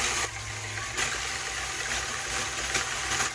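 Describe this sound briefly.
KitchenAid stand mixer running, its wire whisk beating 35% whipping cream in the steel bowl.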